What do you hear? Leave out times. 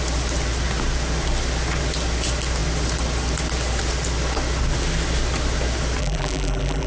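Panini Mosaic football cards being flipped through by hand: faint, scattered clicks and snaps of stiff card edges against one another, over a low steady hum.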